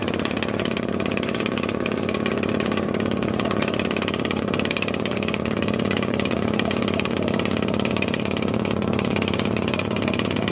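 Water-well drilling rig boring at full power: a steady engine drone with a fast, even rattle and a hiss of air blowing the cuttings out of the borehole.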